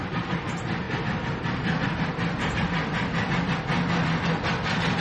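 Steam locomotive working, its exhaust chuffing in an even rhythm of about four beats a second, growing steadily louder.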